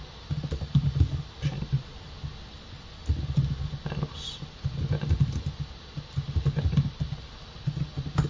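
Typing on a computer keyboard in several short bursts of keystrokes with pauses between them.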